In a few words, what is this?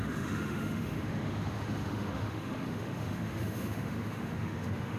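car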